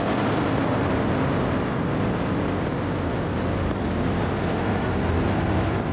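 Road traffic with a Güleryüz double-decker bus's engine running as the bus drives up and pulls in to the stop, the sound swelling slightly near the end.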